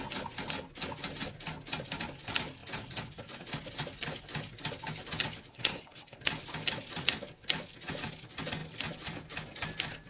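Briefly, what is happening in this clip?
Typewriter keystrokes clacking in a rapid, uneven stream.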